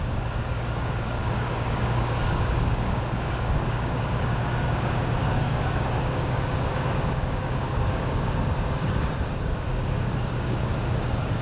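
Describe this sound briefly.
Freightliner Cascadia semi truck's diesel engine running with a steady low drone as the truck moves, heard from a camera mounted on the outside of the cab.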